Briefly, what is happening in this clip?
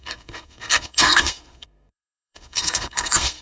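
Fountain pen nib scratching across paper in quick cursive strokes, faint.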